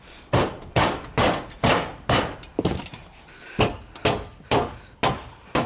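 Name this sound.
mallet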